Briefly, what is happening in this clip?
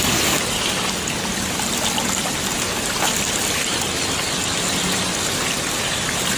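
Steady stream of water pouring and splashing into a metal basin of sliced bamboo shoots being rinsed.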